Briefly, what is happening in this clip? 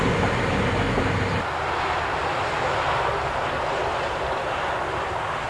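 Train carriages rolling away on the rails, their rumble fading.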